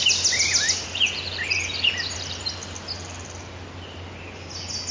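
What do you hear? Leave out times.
Forest ambience with birds chirping in quick runs of short, falling calls.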